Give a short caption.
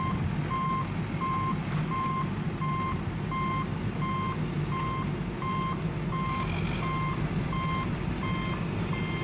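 Truck reversing alarm beeping at an even pace, one steady tone repeated, over the steady low rumble of a heavy truck engine running.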